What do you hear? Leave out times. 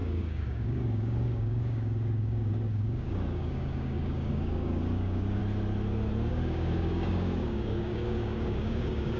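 Honda Talon X side-by-side's parallel-twin engine running at low, varying speed while the machine crawls along a rough dirt trail, its note rising and falling gently.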